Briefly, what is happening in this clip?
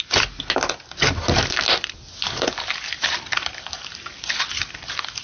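Slime being squished, stretched and pressed by hand, giving irregular bursts of crackling, popping clicks with short quiet gaps between them.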